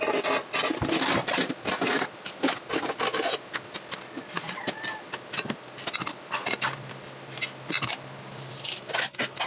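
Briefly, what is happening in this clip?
A metal spoon stirring thick tomato spaghetti sauce with hotdog slices in a stainless pan, making irregular clicks and scrapes against the pan in bursts.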